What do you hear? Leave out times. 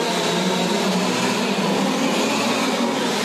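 Several large-scale RC off-road cars with small two-stroke petrol engines racing together, their engines revving up and down continuously with many overlapping, shifting pitches.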